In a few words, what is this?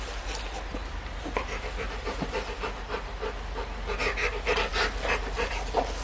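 dog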